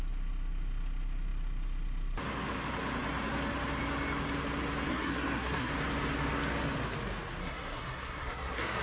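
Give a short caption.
JCB Fastrac 1125 tractor engine running steadily, heard from inside the cab.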